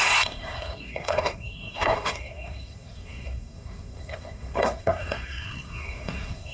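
Handheld rotary tool whining, cutting off abruptly about half a second in. Then a few light clicks and taps as a small motor is handled against the thin can-metal body, the loudest near the end, with faint bird chirps behind.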